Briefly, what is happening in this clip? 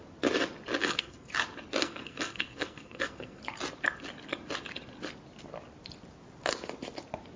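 Close-miked eating sounds of a person chewing, with bursts of crisp crunching bites.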